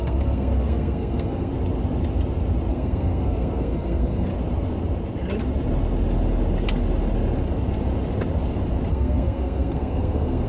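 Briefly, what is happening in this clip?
Steady low rumble of a camper van's engine and tyres on the road, heard from inside the cab while driving.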